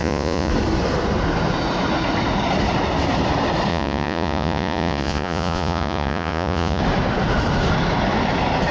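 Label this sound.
freight train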